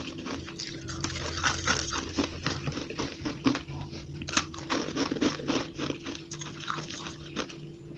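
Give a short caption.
Close-miked biting and chewing of compacted shaved ice: runs of rapid, sharp crunches broken by short pauses, played back at double speed. A faint steady hum sits underneath.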